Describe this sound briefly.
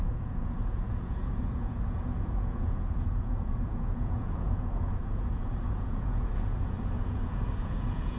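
Steady low rumble of a vehicle's engine and tyres driving through city traffic.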